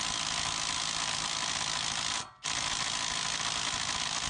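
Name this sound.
impact wrench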